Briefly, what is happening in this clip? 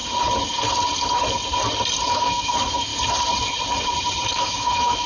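Whirlpool dishwasher washing: water from its spray arms spraying and splashing inside the tub, heard from inside the machine, with many small splats and a steady whine over it.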